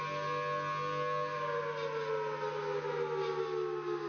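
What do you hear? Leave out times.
Federal Signal Thunderbolt 1003 outdoor warning siren sounding a test.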